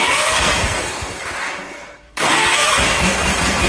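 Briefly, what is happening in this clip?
Cub Cadet 1650 garden tractor's 16 hp single-cylinder Kohler engine being started.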